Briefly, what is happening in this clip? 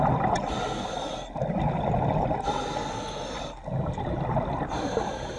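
A diver breathing underwater, heard muffled from inside a waterproof camera housing.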